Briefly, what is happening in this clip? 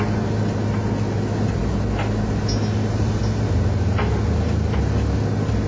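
Steady drone of an aircraft in flight: a constant low engine hum under an even rushing noise, with a few faint clicks.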